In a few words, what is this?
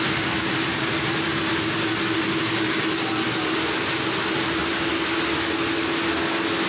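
power tool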